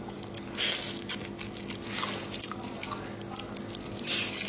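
Wet biting and chewing on a whole sauce-marinated raw shrimp, in a few squishy bursts with small clicks.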